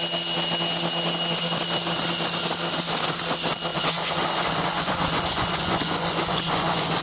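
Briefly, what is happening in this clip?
Mowrator remote-controlled battery mower running steadily as it cuts long grass.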